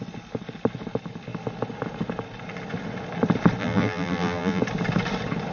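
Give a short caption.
Mountain bike rattling and clattering down a dirt and gravel trail, with dense, irregular knocks from the frame and parts over the tyres rolling on the loose surface.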